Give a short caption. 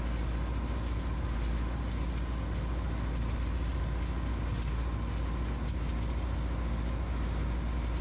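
Combine harvester running steadily at close range, a loud, even engine-and-machinery drone with a deep rumble underneath.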